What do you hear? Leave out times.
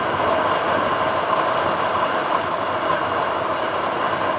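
Car driving on a paved road.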